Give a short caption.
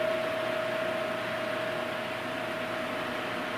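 A single held tone fading slowly over a steady hiss.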